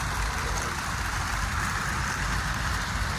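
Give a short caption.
OO gauge model freight train rolling past on outdoor track.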